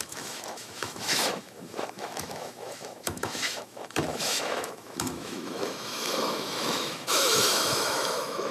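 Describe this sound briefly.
Typing on a laptop keyboard: soft, irregular key clicks and taps.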